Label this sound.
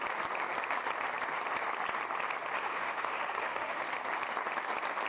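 applause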